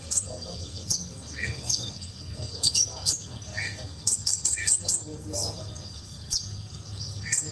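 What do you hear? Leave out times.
Male Van Hasselt's sunbird (kolibri ninja) singing: sharp high chirps and quick trilled runs.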